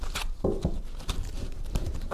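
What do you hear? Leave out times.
A deck of tarot cards being shuffled by hand.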